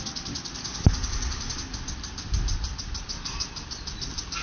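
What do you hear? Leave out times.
Crickets chirping in a steady, rapid pulsing trill.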